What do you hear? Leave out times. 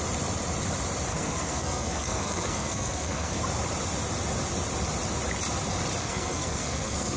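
Fast muddy irrigation-channel water rushing and pouring over a small concrete weir, a steady rushing noise.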